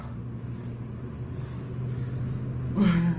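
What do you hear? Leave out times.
Otis high-rise elevator car climbing.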